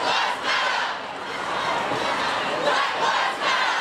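A large crowd of protest marchers shouting together, many voices at once in swelling waves.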